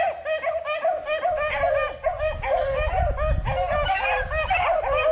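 A pack of hounds in full cry while trailing a rabbit: many short, overlapping bays from several dogs, several a second, without a break. A low rumble builds beneath them from about one and a half seconds in.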